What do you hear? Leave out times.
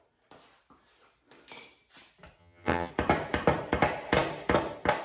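A few light knocks and clatter.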